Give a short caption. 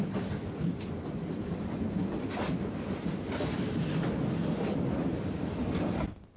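Inside a stationary A32 tram standing at a stop: a steady hum of onboard equipment with scattered knocks and clicks.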